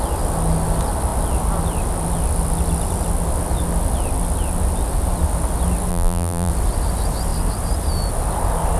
Florac, Dolmen de la Pierre Plate